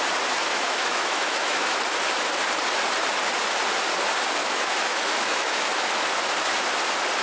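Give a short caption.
Steady rush of a waterfall pouring into its rocky pool, running at low flow, an even unbroken hiss of falling water.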